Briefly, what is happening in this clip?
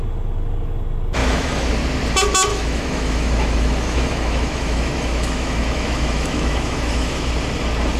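Heavy truck's diesel engine running steadily, heard from the cab.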